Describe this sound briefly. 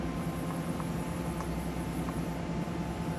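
Steady machine hum with a low drone from a powered-up Mori Seiki SL-154SY CNC lathe, with faint higher whines that come and go.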